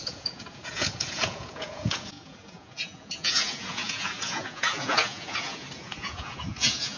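Dry leaves crackling and scraping on concrete as macaques scuffle over them, a run of irregular sharp clicks and rustles, with a couple of brief high squeaks near the start.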